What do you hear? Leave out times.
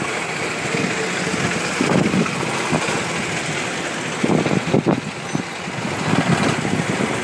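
Several go-kart engines running as the karts drive along the track, the engine noise swelling and fading with many short loud bursts.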